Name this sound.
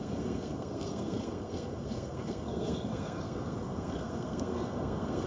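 ambience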